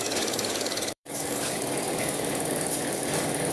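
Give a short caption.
Concrete mixer's small engine running with a steady, rapid knock.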